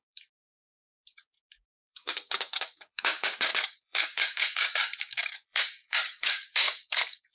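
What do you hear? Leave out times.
Slime being squeezed and stretched by hand, crackling with rapid clicking pops as trapped air bursts.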